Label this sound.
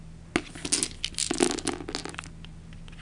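dice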